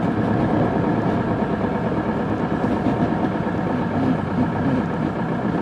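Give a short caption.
A machine running steadily with an even hum, with a few faint clicks.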